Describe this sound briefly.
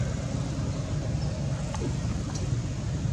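Steady outdoor background noise with a low hum and indistinct voices.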